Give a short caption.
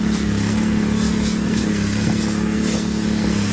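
Small engine of a kerb-extruding machine running steadily at constant speed.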